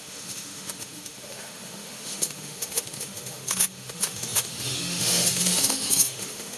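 Small metal carburetor parts and tools clinking and rattling in a plastic basin as they are handled, in sharp scattered clicks. A vehicle engine runs nearby, loudest about four and a half to five and a half seconds in.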